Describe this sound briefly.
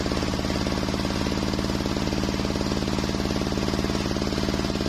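Large table-mounted circular sawmill blade running steadily under machine power, ripping waru wood planks into rafter stock. Its tone shifts several times as boards are fed through the blade and cleared.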